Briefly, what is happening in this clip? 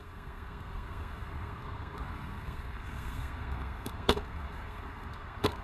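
A few sharp clicks and knocks of a plastic Nassenheider formic-acid evaporator being lifted off a beehive and handled.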